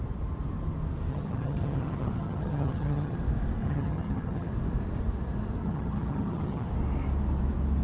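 Steady low rumble of road traffic, with no distinct passing vehicle standing out.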